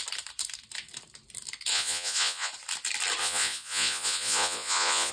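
Foil Pokémon TCG booster pack wrapper being crinkled and torn open, an irregular crackling that is loudest about two seconds in and again near the end.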